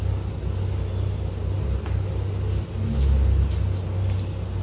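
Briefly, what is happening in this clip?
A steady low hum, with a few faint clicks of a kitchen knife cutting a green bell pepper by hand.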